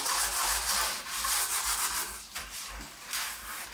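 Gloved hands rubbing foamy cleaner over a wet enamelled baking tray, a quick run of rubbing and swishing strokes that grows fainter toward the end.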